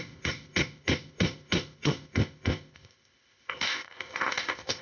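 Hammer whacking a setting pin to crimp a marine snap-fastener stud through boat-canvas vinyl: a steady run of about nine sharp strikes, roughly three a second, that stops about halfway through. A burst of rustling and clicks follows near the end.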